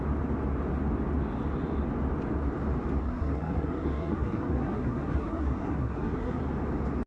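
Airliner cabin noise: the steady low rumble and rush of the engines and airflow heard from a passenger seat. It breaks off for a moment near the end and comes back a little quieter.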